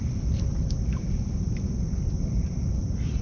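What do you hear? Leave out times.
A steady chorus of night insects, one of them pulsing in a fast, even rhythm, over a constant low rumble. A few faint clicks and rustles come and go.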